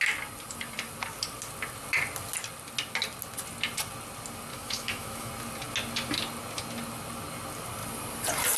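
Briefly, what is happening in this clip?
Batter-coated borage leaves frying in a pot of hot sunflower oil. Light clicks of a metal spoon come first.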